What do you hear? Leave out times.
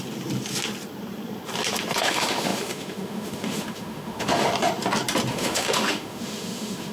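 Clear plastic bag crinkling and rustling as a hand pulls plastic model-kit sprues out of it, in three spells of crackling with light clicks of the plastic parts.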